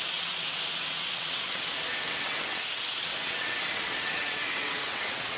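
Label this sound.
angle grinder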